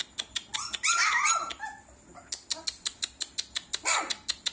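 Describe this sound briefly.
A litter of 26-day-old German Shepherd puppies yelping together, many high-pitched cries overlapping.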